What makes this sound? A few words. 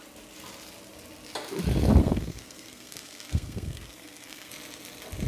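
frying food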